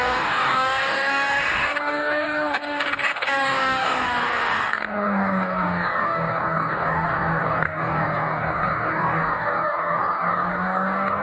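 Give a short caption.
2001 Yamaha YZF-R1's inline-four engine at high revs, heard onboard under wind noise. Its pitch climbs and falls with throttle and gear changes.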